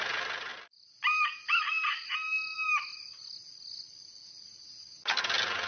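A rooster crowing once, a pitched call in several rising and falling parts about one and a half seconds in. Before and after it a loud, even, noisy din cuts off about half a second in and comes back near the end.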